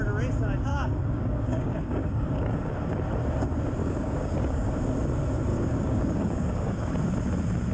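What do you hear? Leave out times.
Wind rushing over a bike-mounted action camera's microphone, with tyre and road noise, as a road bike rides in a racing pack at about 25 to 37 mph.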